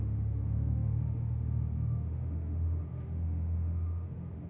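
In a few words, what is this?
vehicle engine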